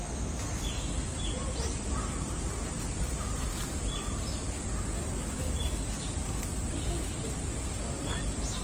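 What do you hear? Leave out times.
Outdoor ambience: a steady high-pitched insect drone over a low background rumble, with short bird chirps scattered throughout.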